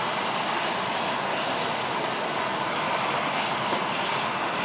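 Steady, unbroken noise of a parked jet aircraft running on the apron.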